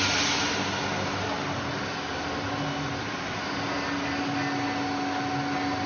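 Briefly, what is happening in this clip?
Anayak FBZ 3000 CNC milling machine running with a steady hum and a steady tone.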